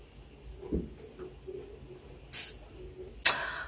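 Mostly quiet room with a faint low thump about a second in, then two short soft hissing sounds about a second apart near the end, the second a little longer: a damp face cloth rubbing against the face and a breath as it is lowered.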